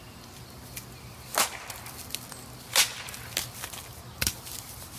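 Wood knocks: a wooden stick struck hard against a tree trunk, two sharp loud knocks about a second and a half apart, then two fainter ones. This is the knock used by Bigfoot researchers to try to get a response.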